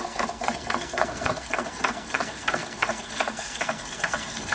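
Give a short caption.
Empire B-43 model steam engine running, its cylinder giving an even, rapid beat of steam exhaust puffs and mechanical strokes.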